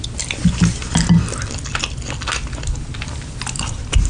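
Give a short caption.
Close-miked chewing of spaghetti and meatballs: wet mouth clicks and smacks throughout.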